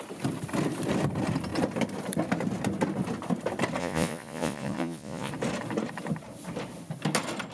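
Bison hooves thumping and clattering in a livestock truck as the animals crowd aboard: a loud, dense, irregular run of knocks.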